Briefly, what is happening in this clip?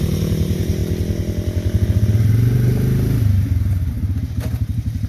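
Off-road vehicle engine running steadily with a fast low pulse.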